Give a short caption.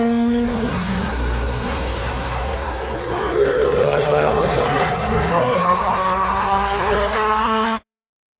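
Audi Formula E electric race car's drivetrain whine, several pitched tones layered over a rushing hiss.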